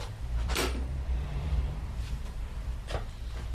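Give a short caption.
Tools being handled at a workbench.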